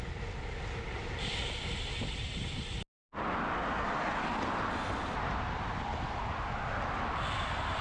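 Wind noise on the microphone of a bicycle-mounted camera while riding, mixed with road traffic passing on the adjacent road. The sound drops out completely for a moment about two and a half seconds in, where two clips are joined.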